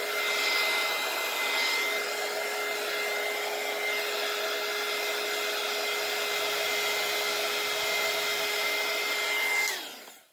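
Small handheld craft heat gun blowing hot air to dry paint on a rock: a steady whirring hiss with a high whine, switched off about nine seconds in, its whine dropping as the fan winds down. A few faint clicks follow near the end.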